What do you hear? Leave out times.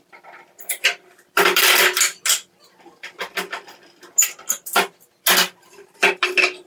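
Steel bar clamps being unscrewed, lifted off glued pine boards and set down on a wooden workbench: a string of metallic clanks and wooden knocks.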